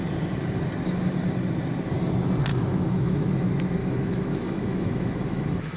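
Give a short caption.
Steady low outdoor rumble.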